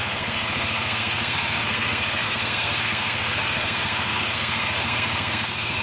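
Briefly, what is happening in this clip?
Band sawmill running steadily, its blade sawing lengthwise through a sengon (albizia) log on the carriage: a constant machine hum under a strong high-pitched hiss.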